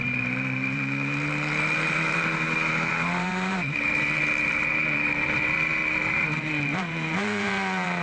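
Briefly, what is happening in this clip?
YCF 125cc four-stroke pit bike engine heard onboard while lapping a track at speed: the pitch climbs under acceleration and drops sharply at each upshift, several times, and falls away more slowly when the rider comes off the throttle for corners.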